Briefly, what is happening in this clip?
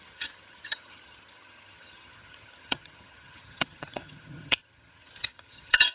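Digging in rocky ground: a hand tool striking stones in a string of sharp clinks and knocks.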